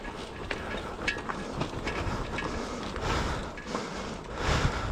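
Bicycle rolling over a rough, rocky dirt track: tyres crunching on gravel and stones, with scattered sharp clicks and rattles from the bike.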